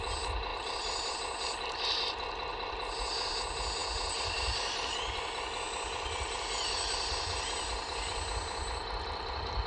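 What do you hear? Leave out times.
Radio-controlled hydraulic excavator running steadily while it digs and loads, a constant engine-like drone with brief shifts in pitch and a few small clicks.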